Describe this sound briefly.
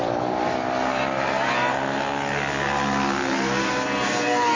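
Racing quad's engine revving, its pitch rising and falling over and over as the throttle is worked around the dirt oval.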